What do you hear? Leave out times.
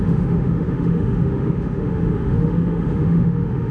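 Airbus A321 cabin noise heard from a window seat over the wing: the IAE V2500 turbofan engines and the airflow make a steady drone with a low hum.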